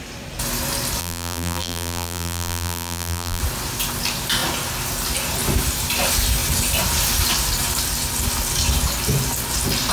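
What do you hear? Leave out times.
Close-up eating sounds.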